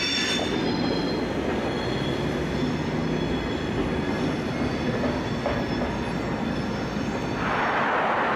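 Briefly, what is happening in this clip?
Passenger coaches behind a red SBB shunting locomotive rolling through station tracks, their wheels squealing in repeated high-pitched bouts over a steady rumble.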